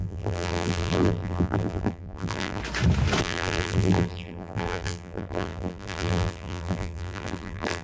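A large corrugated cardboard shipping box being opened by hand: flaps folded back and scraped, with cardboard rustling and rubbing. Near the end there is one sharp knock as an inner box is lifted out by its handle.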